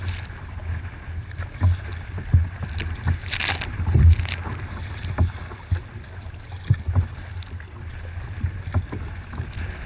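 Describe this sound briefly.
Choppy water slapping and splashing against a kayak's bow at irregular moments, over a steady low rumble of wind buffeting the microphone.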